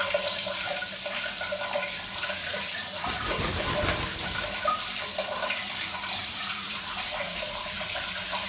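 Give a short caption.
Water running steadily, an even hiss throughout, with a few faint clicks.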